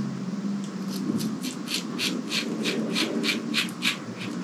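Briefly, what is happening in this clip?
Stainless steel double-edge safety razor (Razorock Lupo fitted with a Gillette 7 o'clock Super Platinum blade) cutting stubble through shaving lather.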